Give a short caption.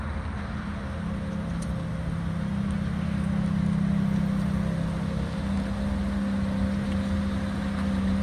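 Ferrari F430's V8 engine running at idle as the car creeps slowly forward, getting somewhat louder as it comes close.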